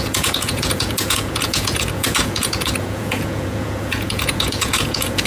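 Typing on a computer keyboard: irregular runs of key clicks, with a pause of about a second midway.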